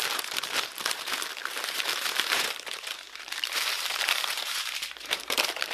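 Small clear plastic bags of diamond painting drills crinkling and rustling as they are handled and sorted through by hand, a dense crackle of plastic that runs on with only brief lulls.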